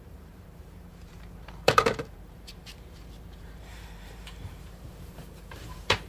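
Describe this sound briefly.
A sharp knock.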